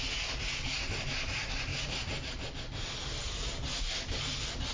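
Wetted 320-grit sandpaper rubbed by hand along the edge of a wooden cabinet's finish: a soft scratchy hiss in quick back-and-forth strokes.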